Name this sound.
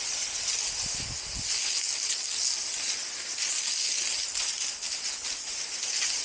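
water spray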